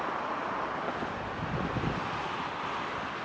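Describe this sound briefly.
Road traffic.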